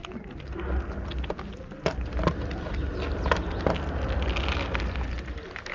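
Two cats eating wet cat food from a plastic tray: many short, wet chewing and lapping clicks. A steady low rumble lies underneath.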